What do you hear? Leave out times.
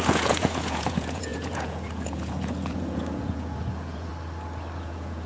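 Horse's hoofbeats on loose arena dirt as it is ridden at speed through the poles.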